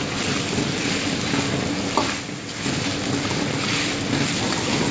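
Lamb and sliced onions sizzling over a high flame in an iron wok as they are stirred with a ladle. There is a short knock of the ladle about two seconds in, and the sizzle dips briefly just after.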